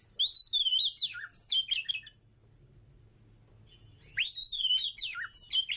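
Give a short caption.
Oriental magpie-robin singing.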